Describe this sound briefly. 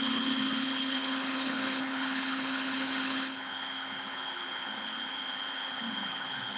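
Trim router on a Shapeoko 3 XXL CNC machine spinning with a steady whine, stepper motors whirring up and down as the gantry moves.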